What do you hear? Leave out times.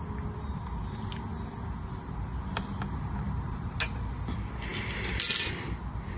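Steady high-pitched insect chirring in the background while a spoon stirs a drink in a mug.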